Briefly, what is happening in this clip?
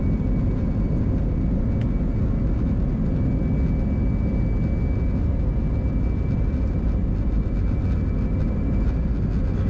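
Airbus A320 jet engines heard from inside the cabin.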